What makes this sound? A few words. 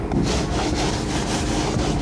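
whiteboard eraser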